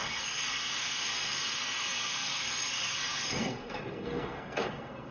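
Fadal CNC vertical machining center milling a metal plate under coolant spray: a loud, steady hiss of cutting and spray with a high whine. It stops abruptly about three and a half seconds in, leaving quieter machine noise with a few knocks.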